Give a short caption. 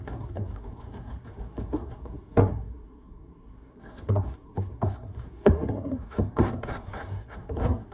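Wire whisk beating pancake batter in a stainless steel bowl: the wires scrape and clink against the metal.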